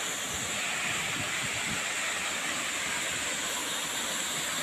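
Hot-spring waterfall pouring into a rocky pool, a steady loud rush of water, with splashing from someone wading through it.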